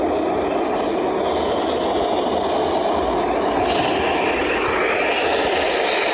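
Broad Street Line subway train approaching through the tunnel: a steady rumble that grows louder from about four and a half seconds in.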